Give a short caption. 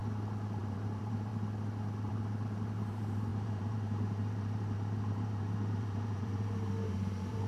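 Diesel engine of a Sany SY80C-9 excavator running steadily, a constant low hum with no change in speed.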